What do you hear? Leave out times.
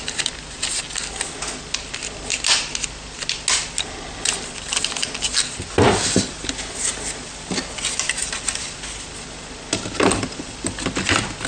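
Scattered clicks and knocks of hard plastic parts being handled and fitted together while a DeWalt cordless drill is reassembled.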